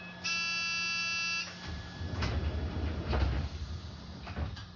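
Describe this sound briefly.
Commuter train standing at a station: a short beeping signal repeats.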